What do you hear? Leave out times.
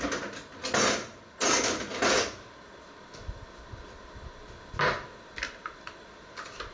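Kitchen handling sounds.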